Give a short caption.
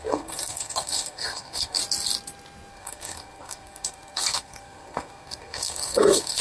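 Thin plastic takeaway bag crinkling and rustling in short, irregular bursts as fingers work at its knotted top to untie it.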